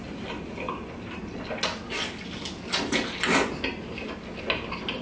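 Metal spoon tapping and scraping in a small handheld bowl while eating, heard as a few short, scattered clicks with quiet gaps between.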